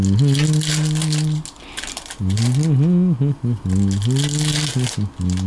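A man humming a tune in low, held notes, with the foil wrappers of trading-card packs crinkling and tearing as they are ripped open.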